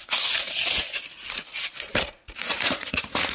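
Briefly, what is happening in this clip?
A parcel's packaging being torn open and crumpled by hand, in irregular bursts of rustling, ripping and crinkling with a few short pauses.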